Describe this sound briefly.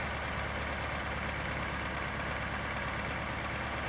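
Massey Ferguson MF 2775 tractor's Perkins V8 diesel engine idling steadily.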